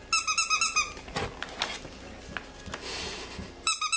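A squeaky dog toy squeezed rapidly: two bursts of quick, same-pitched squeaks, each lasting under a second, one near the start and one near the end, with soft rustling between.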